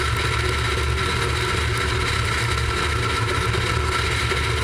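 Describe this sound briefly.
Oil-burning R class Hudson steam locomotive running at speed, heard from a camera on top of its boiler: a loud, unbroken rush of wind and exhaust with a deep rumble beneath and a few steady whistling tones, no separate exhaust beats.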